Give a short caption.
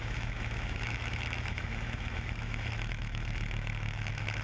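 Racing kart's Briggs & Stratton Animal single-cylinder four-stroke engine running steadily at racing speed, heard from onboard with wind rushing over the microphone.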